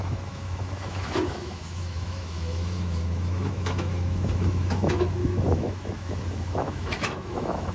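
Komatsu PC210 hydraulic excavator's diesel engine running steadily under load as the bucket works through a pile of soil and rock, a little louder through the middle. Scattered knocks and clatters of stones and the steel bucket are heard on top of it.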